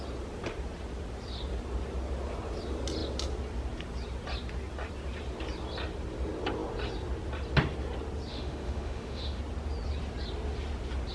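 Birds chirping in short scattered calls over a low steady hum, with a single knock about seven and a half seconds in.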